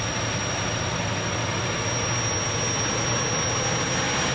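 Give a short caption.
Heavy diesel farm tractor engines running at a steady drone.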